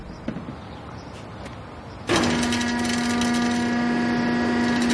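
Tow truck winch running with a steady mechanical whine as the boom hoists the car. It starts suddenly a little over two seconds in, after a faint stretch with one light click.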